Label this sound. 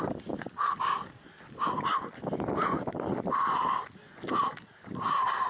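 breathing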